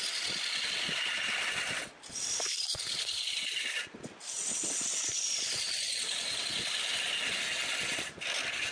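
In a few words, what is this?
wood lathe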